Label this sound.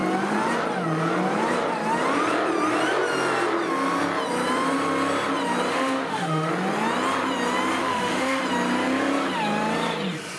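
car burnout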